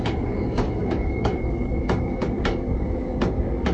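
Water from a ceiling leak dripping onto a hard surface: faint sharp ticks at uneven spacing, about two a second.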